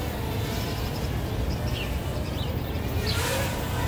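Small toy quadcopter's propellers buzzing as it flies overhead, with a steady low rumble underneath.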